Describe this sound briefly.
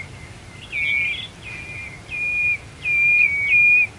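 A bird calling over and over.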